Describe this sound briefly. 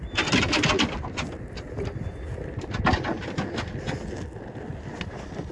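Excited Deutsch Drahthaar hunting dog whining in short bursts as it is let out of its crate, with scattered clicks and knocks of gear in the truck bed.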